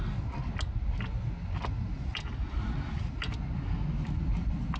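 Light metal clicks and taps, about seven scattered irregularly, as hands work loose a small bolt of a Honda ST1300's clutch slave cylinder, over a low steady rumble.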